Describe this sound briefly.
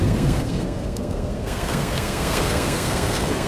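Steady rushing water ambience with a deep low rumble underneath: a stormy sea-and-rain soundscape.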